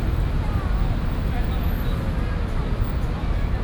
瑠公公園, Da'an District - Children's play area
Hot weather, in the Park, Traffic noise, Children's play area